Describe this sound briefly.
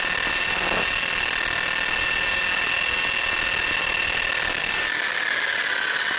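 Electric motor and propeller of an FPV model plane running with a steady high whine.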